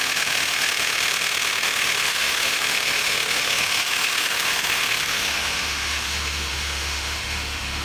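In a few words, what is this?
car engine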